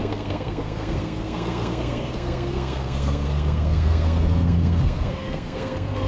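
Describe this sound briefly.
Small waves lapping a gravel shore, with a radio-controlled model boat running out on the lake.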